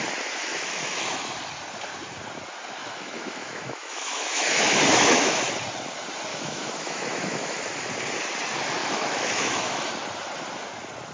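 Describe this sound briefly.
Small waves breaking and washing up onto a sandy beach.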